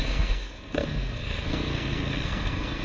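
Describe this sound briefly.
Dirt bike engine revving up and easing off again and again as it is ridden hard over a rough dirt track.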